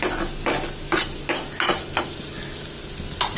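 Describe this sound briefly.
Metal spoon stirring and scraping onions and spices in a stainless-steel kadai, with quick repeated clinks against the pan over the sizzle of frying in oil.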